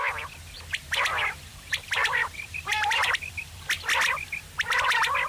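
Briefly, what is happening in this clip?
Common quail calls played from a hunting lure recording.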